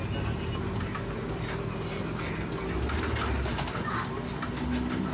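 Scania P360XT truck's engine running under way, heard inside the cab, with knocks and rattles from the cab and body as the truck bounces over a rough dirt hauling road.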